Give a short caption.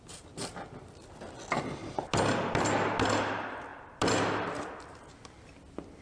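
A heavy blade chopping through deer rib bones on a cutting board.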